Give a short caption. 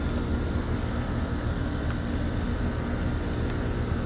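Steady low hum of rooftop air-conditioning equipment running.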